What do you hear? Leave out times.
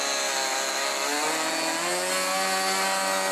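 O.S. 25 model-aircraft two-stroke glow engine running on a bench stand, brought back to life after at least ten years in storage. It runs at a high, buzzing speed that sags and picks up again several times.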